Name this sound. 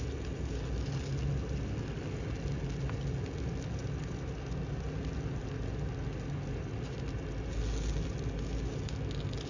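frying food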